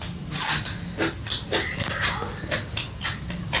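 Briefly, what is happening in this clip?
Close-up chewing of crunchy food.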